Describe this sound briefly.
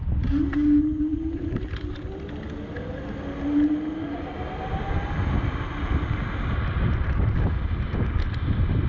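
Wind buffeting the microphone with a steady rushing noise while moving along the greenway, with a few light clicks.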